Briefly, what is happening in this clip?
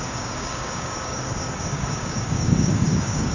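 Insects chirring steadily in a high, continuous shimmer.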